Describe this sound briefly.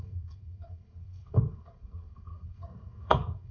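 Steel parts being set down and shifted on the cast-iron base of a small hand press and the workbench.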